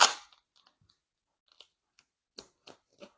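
A blade cutting through soft upholstery foam, trimming a foam filler flush with a seat cushion: one short, loud cut just after the start, then a few quieter short cuts and scrapes near the end.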